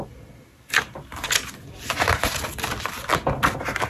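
Paper pages of a hardcover picture book being turned and handled: a run of soft rustles and crinkles starting about a second in.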